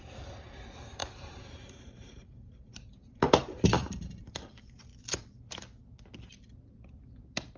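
Craft knife drawn along a ruler, slicing through glossy cardstock photo prints in a faint hissing scrape, followed by a few sharp clacks about halfway through and some single clicks as the ruler and paper are shifted on the cutting mat.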